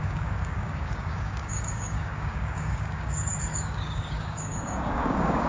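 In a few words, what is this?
birds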